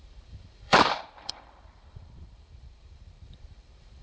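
A single shot from a Glock 42 pistol in .380 ACP about a second in, with a short ringing tail. A small sharp tick follows half a second later.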